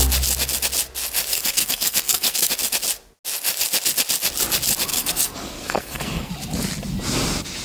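Goldador puppy scratching fast at a plush blanket with its front paws, an even run of about eight scratchy strokes a second, broken by a brief dropout near the middle. Later it turns to snuffling, snorting breaths with its nose pushed into the blanket.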